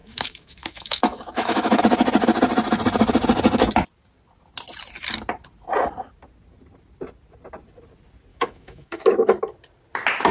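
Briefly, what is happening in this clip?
Hands working a small 3D-printed plastic part.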